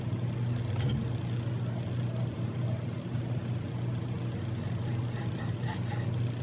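A steady low hum with faint, slow scraping strokes of a small hand file on the top rail of a Zoraki HP-01 air pistol, starting to wear in a groove for a scope mount. A light click comes about a second in.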